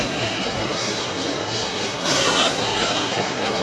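Steady background noise of an indoor shopping mall: a continuous, even rumbling hiss with no distinct events.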